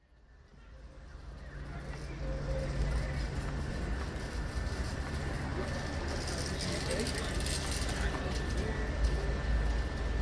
Tram in the Grote Halstraat
Tram, cycles and some pedestrians passing. Recorded in the Grote Halstraat in Den Haag (The Hague).
Zoom H2 recorder with Sound Professionals SP-TFB-2 binaural microphones.
The Hague, The Netherlands, 8 October 2009, 20:02